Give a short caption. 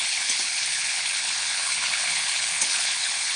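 Ivy gourd slices sizzling in hot coconut oil in a metal pan while a metal spoon stirs and scrapes them, with a few light clinks of the spoon against the pan.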